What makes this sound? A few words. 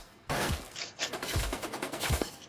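gunfire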